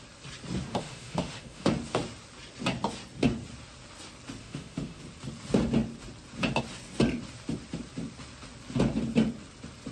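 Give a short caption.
Metal ladle striking and scraping a wok as fried rice is tossed and stir-fried over a high gas flame.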